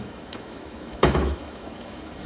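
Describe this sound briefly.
A plastic spatula scraping and lifting scrambled eggs off a stovetop griddle onto a plate, with scattered knocks and clinks of utensils and dishes over a faint sizzle.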